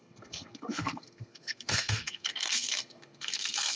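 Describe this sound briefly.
Trading-card pack wrappers being cut open with scissors and handled.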